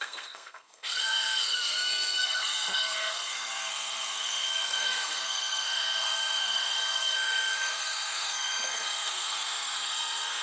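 Corded electric drill driving a plastic drill-powered mini water pump, starting up about a second in after a few short knocks, then running steadily at high speed with a steady whine.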